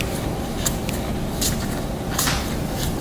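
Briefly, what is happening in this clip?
Flesh and Blood trading cards slid one over another in the hands, giving a scattering of faint, irregular flicks and swishes of card stock.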